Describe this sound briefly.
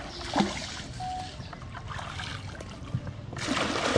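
Muddy pond water splashing and sloshing as a person wades through it, dragging a long fishing pole through the shallows, with three louder splashes.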